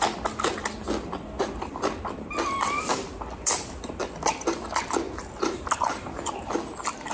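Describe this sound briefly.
Close-miked eating by hand: chewing with wet mouth smacks and lip clicks, a quick irregular run of sharp clicks, as mouthfuls of rice and colocasia-leaf curry are eaten.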